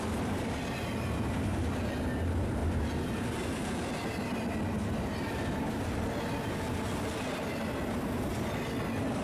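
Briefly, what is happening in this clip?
Double-stack intermodal well cars of a freight train rolling past at speed: a steady rumble with steel wheels clattering over the rail joints. Wheel squeal comes and goes as high, wavering tones.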